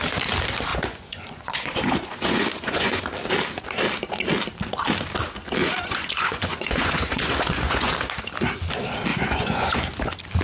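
Shiny plastic Takis chip bag crinkling as it is handled and turned over, a loud, dense run of crackles.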